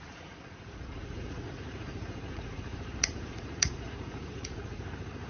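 A motor's low, steady hum sets in about half a second in, with three sharp clicks near the middle.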